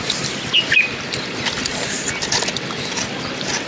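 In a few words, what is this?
bird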